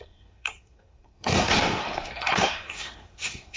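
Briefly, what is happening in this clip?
Heavy metal door being unlatched and opened: two faint clicks.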